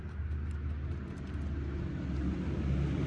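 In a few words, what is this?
vehicle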